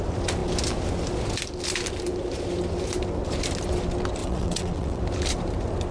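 Dry sticks, twigs and dead leaves crackling and snapping as brush is grabbed, pulled and trampled, with sharp snaps scattered throughout. A steady low hum runs underneath.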